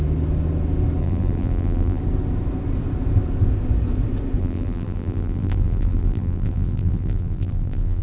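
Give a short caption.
A car driving, heard from inside the cabin through a dashcam: a steady low rumble of road and engine noise, the engine note rising and falling several times, with scattered sharp clicks and rattles.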